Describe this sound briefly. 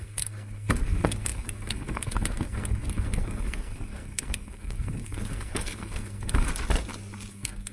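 Mountain bike riding down a rough trail: tyres on dirt and rock, with a constant clatter of sharp knocks and rattles from the bike over bumps. A steady low hum lies underneath.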